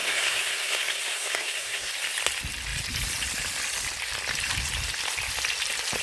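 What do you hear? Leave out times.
Whole quails sizzling as they fry in a wide black pan, with a wooden spatula scraping and tapping against the pan as they are turned.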